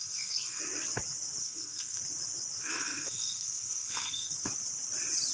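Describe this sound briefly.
A steady, high-pitched chorus of insects, cricket- or cicada-like, with scattered short bird chirps over it and a few faint clicks.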